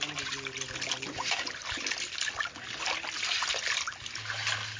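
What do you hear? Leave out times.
Water splashing and sloshing as hands rub and turn pieces of dressed quail in a large metal bowl of water, with drips as the washed pieces are lifted out.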